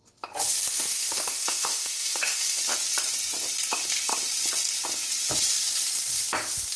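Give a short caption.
Chopped onion hitting hot oil in a frying pan.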